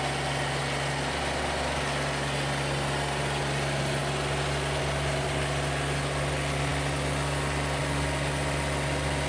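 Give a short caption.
Kubota BX24 compact tractor's three-cylinder diesel engine running steadily while the tractor pulls forward and the loader bucket is lowered.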